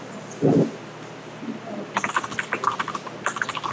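Typing on a computer keyboard: a quick, uneven run of key clicks starting about halfway through. It is preceded a little under a second in by one short, dull thump.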